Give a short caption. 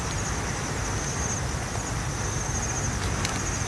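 A cricket trilling steadily in a high pulsing chirr, over a steady low rumble, with a few sharp clicks and rustles of dry twigs and leaves being handled in a small wood stove as it is lit.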